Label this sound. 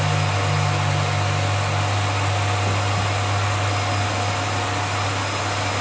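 auto-empty station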